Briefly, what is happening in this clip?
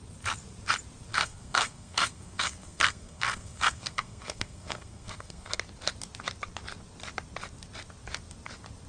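A spice mill being twisted over a raw ribeye steak.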